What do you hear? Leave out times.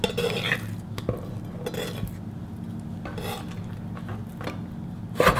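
Chef's knife slicing squid into strips on a wooden cutting board.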